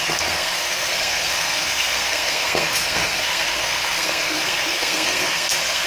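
Mustard seeds, urad dal, cumin and fenugreek frying in hot oil in a pot, a steady sizzle with a faint click or two.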